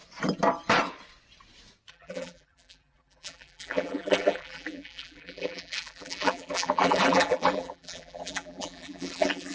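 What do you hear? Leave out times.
Hollow fired-clay bricks being stacked into a steel wheelbarrow.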